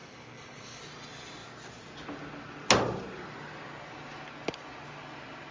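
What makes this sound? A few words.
handling knock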